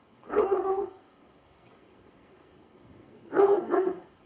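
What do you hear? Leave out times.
Otterhound barking.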